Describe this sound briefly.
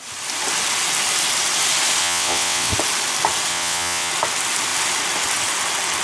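Ground meat sizzling in a skillet on a portable camp stove.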